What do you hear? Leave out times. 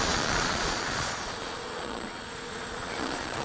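Air rushing over the onboard camera of a Skyfun FPV model plane in flight.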